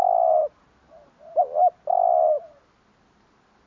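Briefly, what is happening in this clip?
Spotted dove cooing.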